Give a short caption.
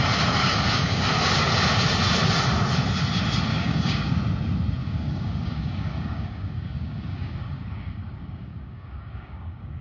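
Boeing 737-800's CFM56 turbofan engines at takeoff thrust.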